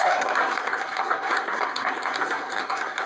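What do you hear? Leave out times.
Audience applauding a comedian onto the stage.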